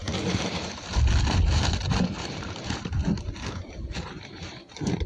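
Rustling and scraping of the plastic inner bag of a box of powdered work-clothes detergent as the powder is scooped out, with scattered clicks and a few low bumps from handling.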